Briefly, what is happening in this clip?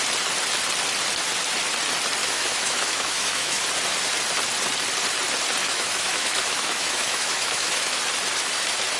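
Rain falling steadily during a thunderstorm.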